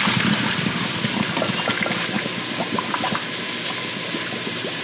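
Hot cooking water being poured off a pot of boiled broccoli, draining out in a steady stream that is strongest in the first second, with small clatters.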